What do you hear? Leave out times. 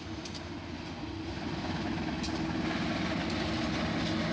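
CC 201 diesel-electric locomotive approaching and passing close by.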